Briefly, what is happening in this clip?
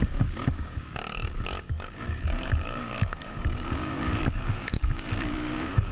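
Motocross dirt bike's engine revving hard, its pitch rising and falling constantly as the rider accelerates and shuts off through the track's corners and straights, with frequent knocks and wind noise on the helmet-mounted camera.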